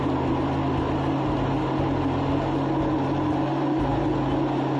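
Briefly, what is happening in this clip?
Countertop electric blender running steadily, blending an iced pink fruit drink.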